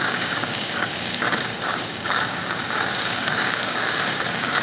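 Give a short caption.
Stick-welding arc from a 6010 electrode crackling and sputtering steadily during an open-root pipe pass.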